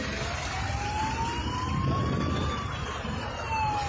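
Emergency vehicle siren wailing, its pitch sliding slowly up and then back down, over a low rumble.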